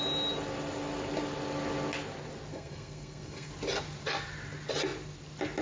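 A metal spoon scraping and knocking against a nonstick frying pan as a thick chocolate mixture is stirred on an induction cooktop, in a run of sharp scrapes in the second half. Near the start, a short high beep, which fits the induction cooktop's touch panel being pressed, over a steady low hum.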